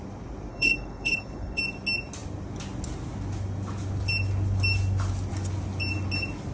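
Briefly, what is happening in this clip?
Short high beeps from a veterinary patient monitor, whose pulse-oximeter probe is clipped to an anaesthetised cat's tongue. They come singly and in quick pairs at uneven intervals, with faint clicks of steel surgical instruments.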